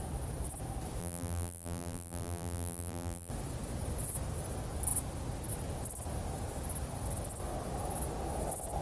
Hautot-sur-Seine, France - Criquets by night
By night, a very soft ambience with criquets and owl on the Seine river bank.